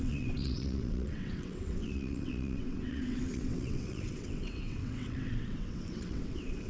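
Small bird calling in short, downward-slurred chirps, repeated about once a second, over a low steady hum from the boat's electric trolling motor that fades in and out.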